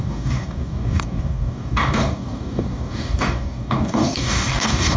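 Light desk-handling sounds: a felt-tip marker finishing a few strokes on paper, then scattered rustles and small knocks from paper and card being handled. They grow busier over the last second or so, with one sharper knock just before the end.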